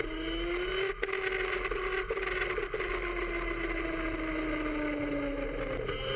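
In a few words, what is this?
go-kart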